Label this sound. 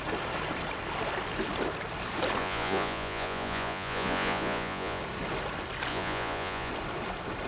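lapping waves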